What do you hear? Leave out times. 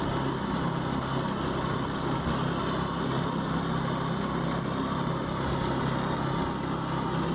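Engine of a wheat and rice reaper machine running steadily at a constant speed.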